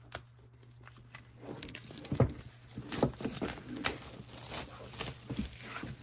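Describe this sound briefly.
Unboxing handling noise: a cardboard box and its packing being torn open, plastic wrap crinkling, and several sharp knocks as the box and lid are handled and set down.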